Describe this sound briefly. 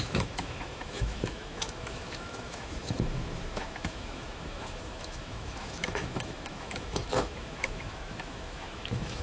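Small wooden jigsaw puzzle pieces tapping and clicking against the wooden puzzle board as they are picked up and fitted into place. The knocks are sharp and scattered.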